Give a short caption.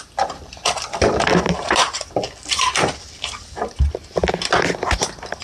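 Handling noise of an electric toothbrush's charger being unpacked: cardboard box and plastic parts rustling and scraping, with irregular clicks and taps, and a few sharper knocks as pieces are set down on the counter.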